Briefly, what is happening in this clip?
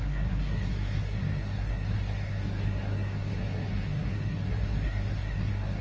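Hot air rework station running steadily.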